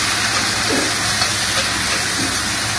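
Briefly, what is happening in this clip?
Chicken bones, vegetables and tomato puree sizzling in a hot steel stockpot while a metal spatula stirs and scrapes the bottom.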